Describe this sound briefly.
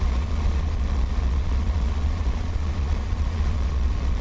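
Piper PA-28-140 Cherokee's four-cylinder Lycoming engine and propeller running steadily in flight, heard from inside the cabin.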